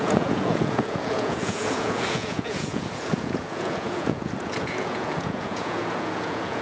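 Wind buffeting the microphone in uneven gusts over a steady background rumble.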